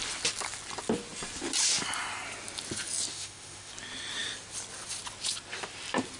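A knife slicing and scraping fat off a raw deer hind quarter on a plastic cutting board, with a sharp knock about half a second in and two more near the end.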